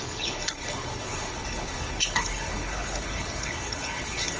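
Small birds chirping, with two sharp taps about a second and a half apart from a bricklayer's tools on brickwork.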